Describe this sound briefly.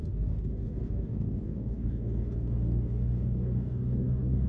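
Car driving along a road: steady engine and tyre rumble, with the engine hum swelling and easing a few times.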